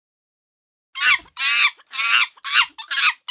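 A quick run of about six short, high, warbling animal-like calls, starting a little over half a second in after a second of silence.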